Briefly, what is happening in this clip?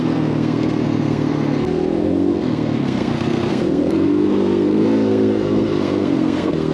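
Dirt bike engine running under way, its pitch rising and falling with the throttle, over a steady rushing noise.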